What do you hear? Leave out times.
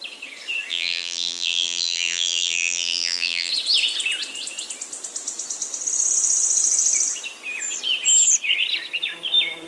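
Songbirds chirping and warbling in rapid high-pitched phrases that come and go in clusters.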